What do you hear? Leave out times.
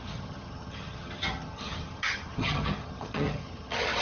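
Sheet-metal filter rack on a furnace cabinet being handled.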